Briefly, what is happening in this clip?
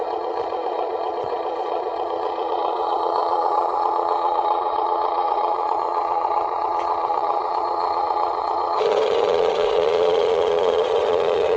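Huina radio-controlled dump truck's small electric motor and plastic gearbox whining steadily as it drives through sand. The pitch and level jump abruptly several times.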